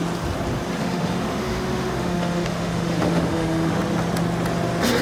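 Boatyard travel lift's engine running steadily as the hoist drives along carrying a boat hull in its slings, with a short hiss near the end.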